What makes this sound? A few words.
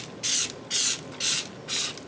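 spray bottle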